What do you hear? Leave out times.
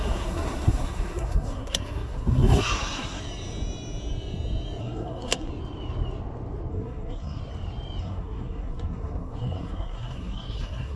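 Low, steady rumble of wind on the microphone while fishing from a boat.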